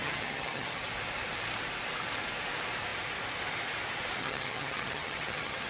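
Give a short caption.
Heavy hurricane rain pouring down, a loud steady hiss.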